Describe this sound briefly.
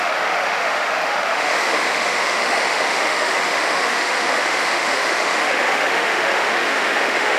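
Rocky mountain river rushing steadily over riffles and boulders, its sound shifting slightly in tone a few times.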